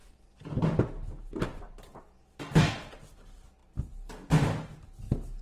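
Cardboard trading-card hobby box being handled and opened: a handful of knocks and thumps as the lid is pulled off and the box is set down on the table, the sharpest about two and a half seconds in.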